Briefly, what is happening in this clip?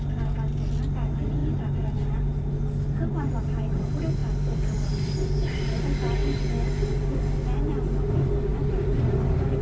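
BTS Skytrain car running on its elevated track, heard from inside: a steady low rumble and hum of the motors and wheels on the rails, with a faint steady whine.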